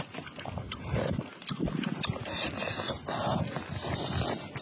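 Close-up mouth sounds of a person eating fish: chewing and lip smacking, with several sharp clicks.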